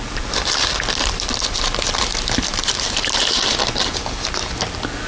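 Crinkling of a silver foil-like wrapper as a lathe tool is worked out of it by hand: a run of light crackles and rustles, loudest about three to four seconds in.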